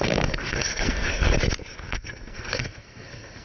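Handling noise on a body-worn action camera: a rapid, irregular run of loud clicks, knocks and scrapes as the angler's arm and rod hand move against it. The noise stops about two and a half seconds in.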